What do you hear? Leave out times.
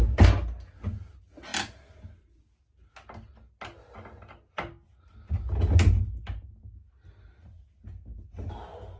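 Hand tools clicking and knocking on a Partner K650 cut-off saw as its side is taken apart with a long screwdriver extension: scattered taps and clicks.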